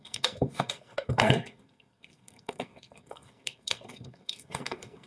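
Drinking water from a plastic water bottle: wet mouth and swallowing sounds, with short crackling clicks from the thin plastic and a louder stretch about a second in.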